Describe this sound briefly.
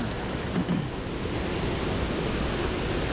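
Steady rushing of flowing water, a stream or waterfall, an even hiss that holds at one level.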